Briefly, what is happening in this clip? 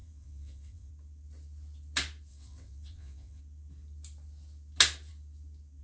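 Hand shears snipping through tough antler reishi (Ganoderma multipileum) stalks.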